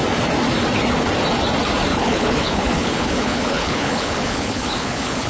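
Steady rush of muddy floodwater running over the ground in heavy rain, easing slightly toward the end.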